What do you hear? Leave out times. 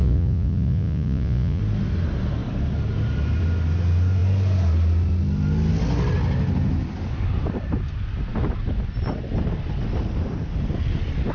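A string of small motorbikes and a scooter riding past one after another, each engine note rising and falling in pitch as it comes up and goes by.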